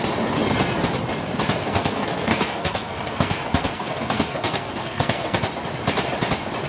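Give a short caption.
Goods wagons clattering past on the rails.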